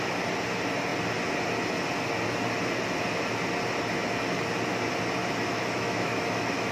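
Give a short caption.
Steady drone of plastic-film extrusion machinery running, with a few constant humming tones over an even hiss and no change throughout.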